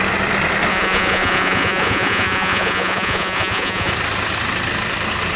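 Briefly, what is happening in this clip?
Escorts backhoe loader's diesel engine running as the machine moves along a gravel track.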